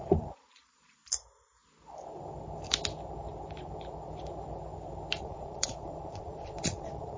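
Sharp plastic clicks and taps, about seven spread a second or so apart, as the caps are pulled off plastic lip gloss tubes. Beneath them is a low steady hiss that drops out for over a second near the start.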